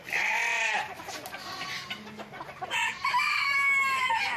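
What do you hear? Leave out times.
Roosters crowing in a flock of fancy chickens.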